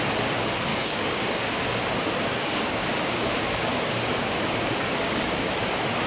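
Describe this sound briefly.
Fast-flowing river rapids.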